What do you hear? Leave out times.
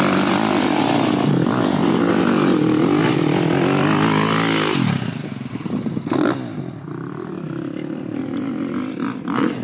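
Dirt bike engines, a 2013 KTM 250 SX-F four-stroke single among them, revving up and down over and over, the pitch climbing and dropping with throttle and gear changes.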